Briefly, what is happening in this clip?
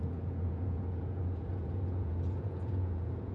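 Steady low drone of a car driving, heard from inside the cabin: engine and road noise.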